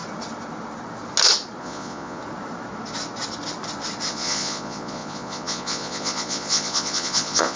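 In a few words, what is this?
paintbrush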